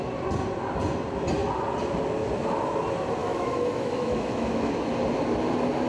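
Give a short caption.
JR 381 series electric limited express pulling out of the station: a motor tone rises in pitch as it accelerates.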